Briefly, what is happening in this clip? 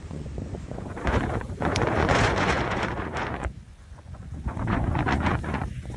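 Wind buffeting the microphone over sea water washing across a rocky shore, rising and falling in two long surges.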